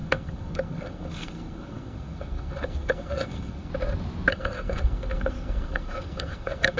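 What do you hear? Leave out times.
Hinge of a Rolls-Royce Silver Spirit fuel filler flap, freshly greased, being worked back and forth by hand: a long run of small, irregular metal clicks with faint creaks, as the grease is worked into a hinge that had left the flap stuck shut.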